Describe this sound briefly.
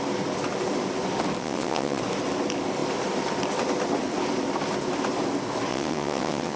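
A high-speed passenger ferry's engines drone steadily, heard from inside the cabin over the rush of water along the hull.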